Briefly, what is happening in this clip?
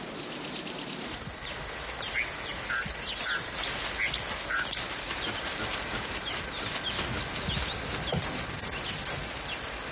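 Outback bush ambience of birds and insects.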